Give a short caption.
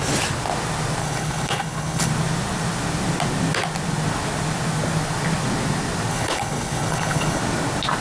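Sparse, irregular clicking from an Apple laptop in use, about a dozen sharp clicks spread out over a faint, steady low hum.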